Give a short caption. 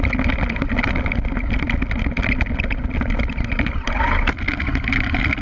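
Radio-controlled stadium truck's motor running as it drives over grass.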